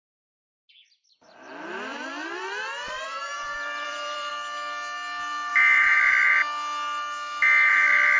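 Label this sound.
emergency alert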